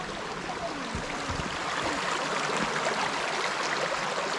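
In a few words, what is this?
creek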